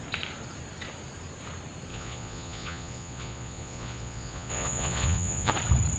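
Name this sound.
insects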